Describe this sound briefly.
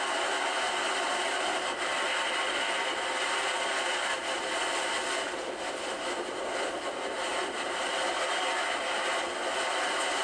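Steady rushing noise with no speech and no distinct events.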